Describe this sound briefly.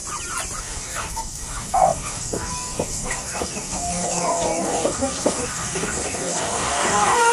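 Chickens clucking: a broody hen's low, repeated clucks to her Australorp and Brahma chicks, with other birds in the run calling now and then.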